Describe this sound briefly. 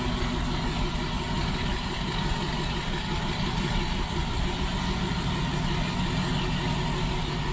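A car engine running steadily at idle, loud and close.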